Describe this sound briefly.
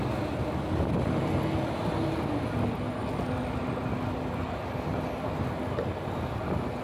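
Road traffic noise with a nearby vehicle's engine hum repeatedly swinging up and down in pitch through most of it.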